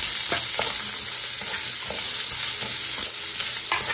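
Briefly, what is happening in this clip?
Vegetables sizzling in hot oil in a stone-coated nonstick wok as sliced carrots are stir-fried, with a wooden spatula clicking and scraping against the pan.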